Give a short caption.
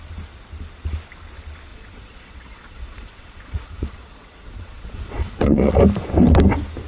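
Water splashing and sloshing in a shallow creek.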